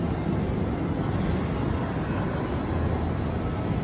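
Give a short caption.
Steady low-pitched background rumble of a large indoor hall, with no distinct events standing out.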